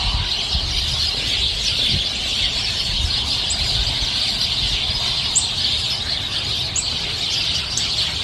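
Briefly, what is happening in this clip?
Wild birds calling and chattering in woodland.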